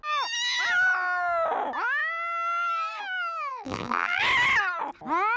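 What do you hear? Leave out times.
Domestic cats yowling at each other in a territorial standoff: long, drawn-out wavering yowls that slide up and down in pitch.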